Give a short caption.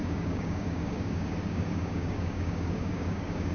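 Horizontal vacuum belt filter and the plant machinery around it running: a steady, loud noise with a low hum underneath.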